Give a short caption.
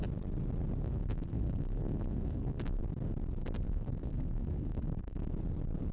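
Airliner jet engines at takeoff thrust heard from inside the passenger cabin: a loud, steady low roar through the takeoff roll and lift-off.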